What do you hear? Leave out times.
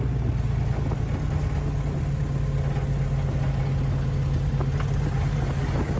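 Cessna O-1 Bird Dog's six-cylinder Continental engine running steadily as the aircraft taxis on grass.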